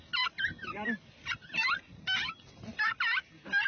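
Dog whining and yelping in a rapid run of short, wavering high cries, about two a second: the distress of a dog trapped under rubble as it is dug out.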